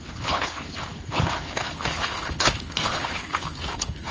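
Wet squishing and rustling of seasoned gamtae seaweed being squeezed and kneaded by hand in a plastic bowl, in irregular soft squelches.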